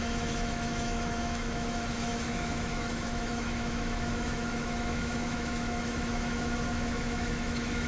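Cummins ISL diesel and Allison B400R automatic transmission of a 2009 Gillig Advantage transit bus cruising, heard from inside the bus: a steady drivetrain howl at a constant pitch over loud engine and road noise.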